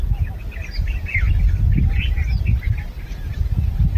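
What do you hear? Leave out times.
Many small birds chirping and calling in short, scattered notes, over a low, gusting rumble of wind on the microphone.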